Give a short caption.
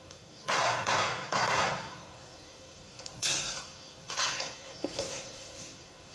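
Metal spoon knocking against a mixing bowl and whisk to shake off soft butter.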